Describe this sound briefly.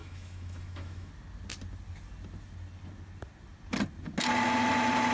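Epson L3150 ink-tank printer's mechanism working through a power cleaning cycle: a couple of knocks.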